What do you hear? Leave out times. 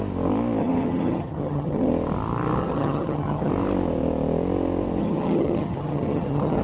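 Off-road dirt bike engine heard from the rider's helmet, revving hard and easing off over and over as it is ridden along a rough trail.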